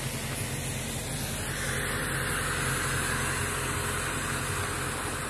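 An engine running steadily, with the hiss of a gas torch coming up from about one and a half seconds in as it heats an excavator's track-adjuster cylinder; the cylinder is seized and will not pump out.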